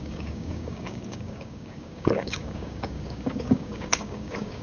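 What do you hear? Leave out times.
Close-miked chewing and biting of spicy fried chicken wings, with sharp crunches and clicks scattered throughout.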